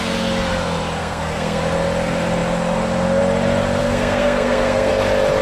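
Lawn mower engine running steadily at a constant speed, an even hum with a faint whine above it.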